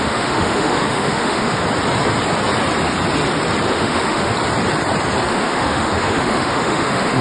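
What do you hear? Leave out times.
Flood-swollen mountain river rushing over rocks: a steady, unbroken noise of white water.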